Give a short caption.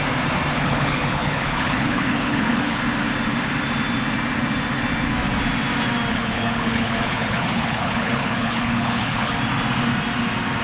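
Claas Jaguar 940 self-propelled forage harvester running under load while chopping grass: a steady, unbroken machine drone with a whine over it.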